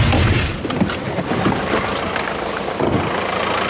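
A click as a car door opens and the car's low rumble drops away after about a second. Then come scattered footsteps and handling knocks over a steady hiss.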